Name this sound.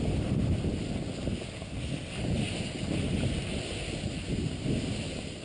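wind noise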